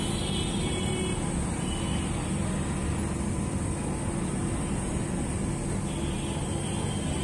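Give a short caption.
Steady mechanical drone with a low hum and a constant high hiss, running without a break or any distinct knocks.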